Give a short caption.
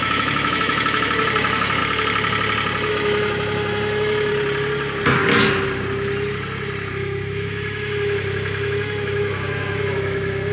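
Gehl skid steer engine running close by with a steady whine.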